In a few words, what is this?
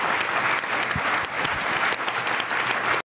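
applause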